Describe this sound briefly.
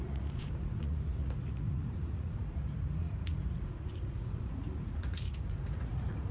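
Small steel die pieces clicking and clinking lightly against a steel pipe guide and each other as they are handled, over a steady low hum.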